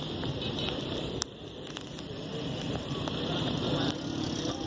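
Outdoor traffic ambience: vehicles running on waterlogged roads below, with scattered crackling and clicking noise on the phone microphone.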